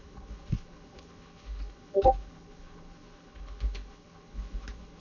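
Computer keyboard typing: a few scattered, light key taps with soft low thumps among them. The loudest is a short knock about two seconds in.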